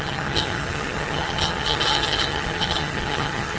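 Steady low hum and hiss of computers running, with a few faint ticks, while the laptop boots Windows XP.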